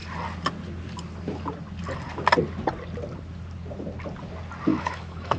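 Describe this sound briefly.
Steady low hum on a small fishing boat, with irregular knocks and clatter of gear being handled on deck while a small shark is fought on the line.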